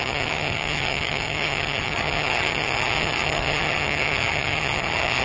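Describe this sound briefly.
Steady rushing noise from a GoPro skiing down a groomed slope.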